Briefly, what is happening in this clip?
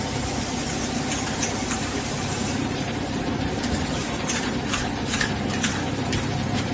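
A steady low mechanical hum throughout.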